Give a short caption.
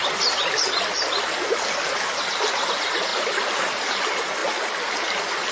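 Steady trickling water in an aquarium, as from the filter return splashing into the tank.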